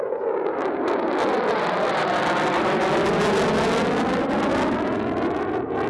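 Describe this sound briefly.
EA-18G Growler's twin F414 turbofan engines at high power in a pass.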